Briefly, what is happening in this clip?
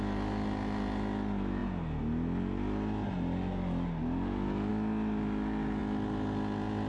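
Arctic Cat ATV engine running under steady throttle while riding.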